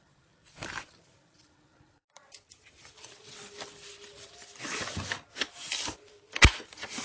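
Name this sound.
cardboard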